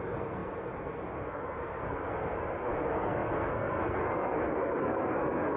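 Ambient soundtrack rumble: a steady drone with no clear pitch or beat, growing louder toward the end.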